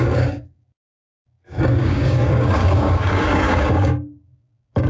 Sound effects > Other
Stone heavy - Scraping concrete
Granular heavy stone pushed onto a concrete surface. * No background noise. * No reverb nor echo. * Clean sound, close range. Recorded with Iphone or Thomann micro t.bone SC 420.
abrasive, avalanche, boulders, concrete, dirt, dust, earth, falling, granite, granular, gravel, grit, mountain, particles, pebbles, quarry, rock, rocks, rubble, rumble, scrap, scraping, stone, stones